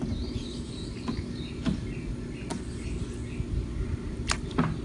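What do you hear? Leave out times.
Steady low hum of an Intex above-ground pool filter pump.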